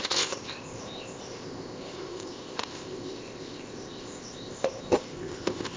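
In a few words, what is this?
birds and trowel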